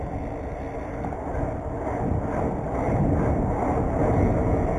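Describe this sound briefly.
BMX bike being ridden along an asphalt street.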